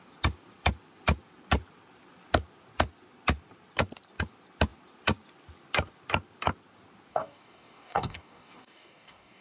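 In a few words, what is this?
hammering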